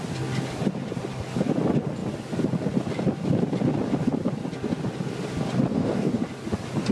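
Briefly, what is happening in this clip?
Motorboat running at speed: the engine's steady drone under heavy wind buffeting on the microphone and the rush of water past the hull.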